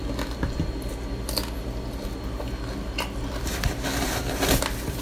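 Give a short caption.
A person chewing a mouthful of crispy fried chicken: soft mouth sounds with scattered small crunches and clicks.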